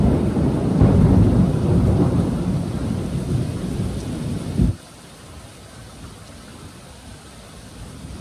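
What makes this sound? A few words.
thunderstorm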